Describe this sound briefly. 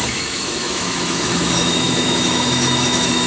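Hand-held electric drill boring a bolt hole through aluminum, its motor running under load with the pitch stepping up and down.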